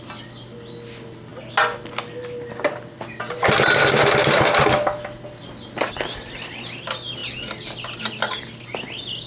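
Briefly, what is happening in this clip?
Two rope-pull starting attempts on a 1953 Craftsman power reel mower's engine, primed with gas down the carburettor.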